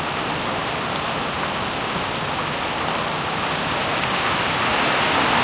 City night rain stereo 2
city, field-recording, nature, rain, storm, weather